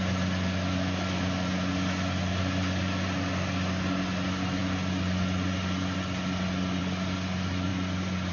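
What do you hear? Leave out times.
Kubota 70 combine harvester's diesel engine running steadily as it cuts rice, a constant low drone.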